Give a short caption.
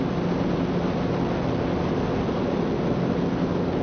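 Zenith CH 750 Cruzer light aircraft's engine and propeller droning in cruise flight, holding one steady pitch and level with no change in power.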